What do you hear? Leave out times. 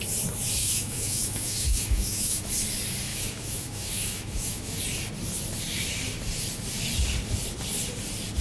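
Chalkboard being wiped with a cloth.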